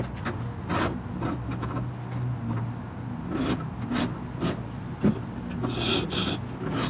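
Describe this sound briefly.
A rope being pulled hand over hand through a four-to-one pulley hoist as a canoe is raised, rasping through the pulleys in repeated rubbing strokes, with a few short high squeaks.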